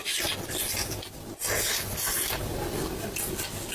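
Close-miked chewing of pork, a few short wet mouth-noise bursts as the bites are worked.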